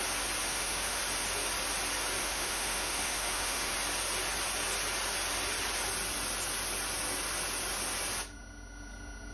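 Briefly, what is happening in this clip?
Steady, even hiss of an air blast from the mill's nozzle onto the spinning nylon stock while it is being bored.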